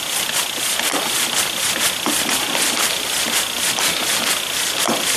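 A screwdriver working screws into the metal body of an updraft carburetor: light scattered metallic clicks and ticks, with a sharper click a little over half a second in and two more near the end.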